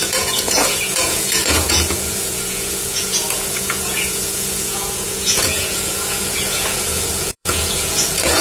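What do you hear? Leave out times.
Chicken, onions and tomatoes sizzling in oil in a pressure cooker, stirred with a perforated steel spatula that scrapes and clicks against the pot again and again.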